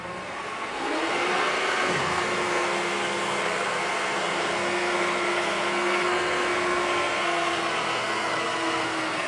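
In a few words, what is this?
train horn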